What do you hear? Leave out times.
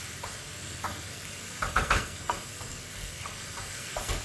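Chicken sizzling in a frying pan on a gas hob, with a steady hiss, while a utensil stirs it, scraping and knocking against the pan now and then.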